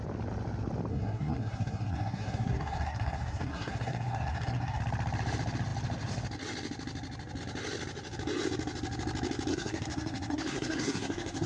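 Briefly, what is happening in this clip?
Volvo Penta MD7A two-cylinder marine diesel running steadily while its exhaust puts out steam instead of cooling water: the engine is overheating.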